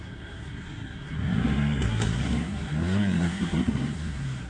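Land Rover Discovery 300Tdi's 2.5-litre four-cylinder turbodiesel engine idling, then revved hard twice from about one and a half seconds in, its pitch rising and falling, before easing back near the end. The vehicle is stuck in a muddy ditch with its front wheel spinning and throwing mud.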